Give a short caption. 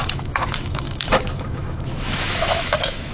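Lemon juice being poured from a metal cup into glass jars of sliced lemons, with small clinks and knocks of metal and glass.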